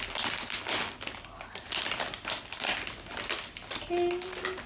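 Plastic M&M's snack bags crinkling and crackling as they are torn open by hand, in an irregular run of sharp crackles.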